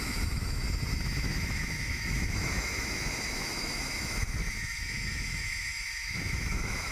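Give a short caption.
Zipline trolley pulleys running along the steel cable.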